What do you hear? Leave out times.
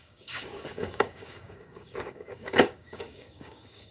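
Plastic clicks and knocks from the hard plastic headlight cowl of a Honda Supra X 125 FI as it is pulled and worked by hand against its stiff retaining hooks.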